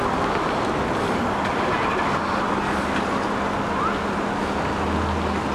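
Steady rushing street noise of traffic and wind on the microphone, with a steady low hum joining about two seconds in.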